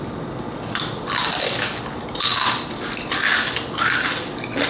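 Crispy, deep-fried pork leg skin (crispy pata) being bitten and chewed: a run of crunches starting about a second in, the loudest about two and a half seconds in.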